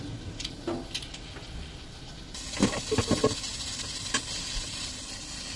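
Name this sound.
water tap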